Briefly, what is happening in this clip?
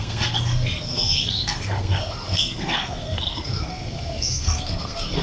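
Small birds chirping and calling, with a few sharp clicks scattered through.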